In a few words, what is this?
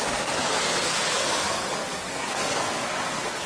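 sea waves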